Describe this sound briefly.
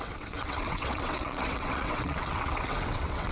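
Mountain bike riding down a dirt enduro trail: wind rushing over the camera's microphone, with the tyres rolling over rough ground and the bike knocking and rattling over bumps at irregular intervals.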